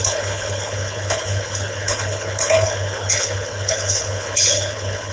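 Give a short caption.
A metal spoon scraping and clinking against a metal vessel as soaked dal is spooned out of it.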